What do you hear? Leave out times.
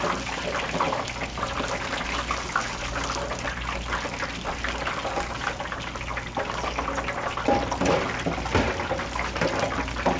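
Battered pork pieces deep-frying in hot oil, a steady bubbling sizzle, while a metal ladle and wire spider strainer stir them. A few sharp metal knocks stand out over the sizzle.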